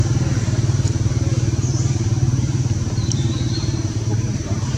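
Motorcycle engine idling: a steady low putter with a fast, even pulse, easing off a little near the end.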